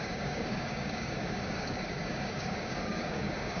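Steady, even background noise with no distinct events: a low rumble and hiss holding at one level.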